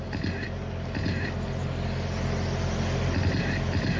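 Electric brushless-motor radio-controlled sprint cars racing around a small oval, their motors whining in short bursts as they pass, then a rising hiss of cars running close, over a steady low hum.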